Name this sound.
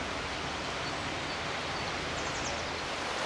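stream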